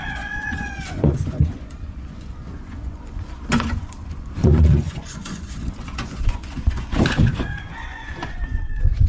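A rooster crowing twice: one crow trails off about a second in, and another comes near the end. Between the crows there are several sharp knocks and thumps, the loudest about five seconds in.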